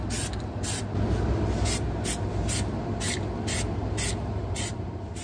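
Aerosol can of Rust-Oleum undercoating spraying: a longer hiss at the start, then short bursts about twice a second, over a low steady hum.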